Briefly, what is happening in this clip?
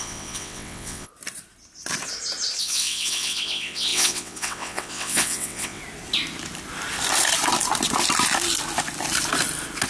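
Small birds chirping repeatedly in the background over scattered clinks, knocks and handling noises of cooking.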